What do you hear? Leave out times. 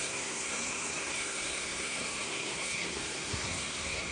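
Xiaomi Mi robot vacuum running steadily, its suction fan giving an even whirring hiss.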